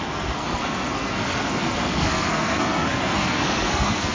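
Ocean surf breaking and washing up a sand beach, a steady rush of waves that swells a little midway, with wind rumbling on the microphone.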